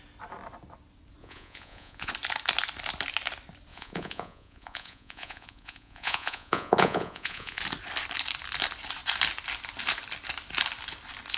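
The plastic wrapper of a Score football card cello pack crinkling as it is torn open and handled. The crinkling comes in a dense run of crackles from about one and a half seconds in, loudest near the middle.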